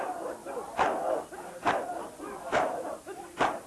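A crowd of men beating their chests in unison, one sharp slap about every 0.9 seconds, five in all, with shouted chanting between the strikes.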